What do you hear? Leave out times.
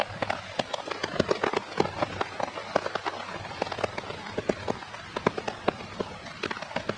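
Steady patter of rain, with a small kindling campfire crackling and popping.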